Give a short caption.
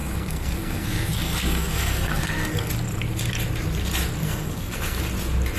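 Mother cat licking her newborn kittens forcefully: soft, wet licking and mouth sounds with scattered small clicks, over a low steady rumble.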